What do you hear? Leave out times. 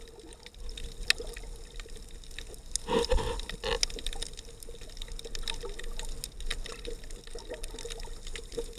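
Underwater sound picked up through an action camera's waterproof housing: muffled water noise with many scattered sharp clicks and crackles and a faint steady hum.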